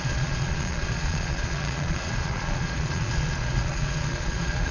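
Laboratory machinery running with a steady low drone and a fainter even hiss above it.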